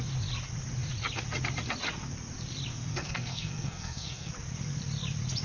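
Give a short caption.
Outdoor tropical ambience: a steady high insect drone.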